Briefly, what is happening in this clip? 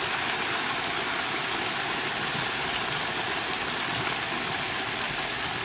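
Pork shanks sizzling and bubbling in a shallow layer of deglazing liquid in a large pot on a gas burner.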